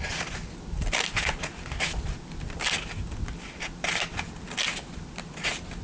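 Sheets of textured craft paper being handled and separated by hand: a string of irregular, short, crisp rustles and slides, about one or two a second.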